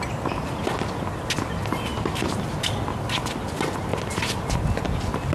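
Tennis ball being hit with a racket and bouncing on a hard court: a string of short, sharp pops, a few single ones spread through, the loudest about half a second in, and a quick run of four or five near the end.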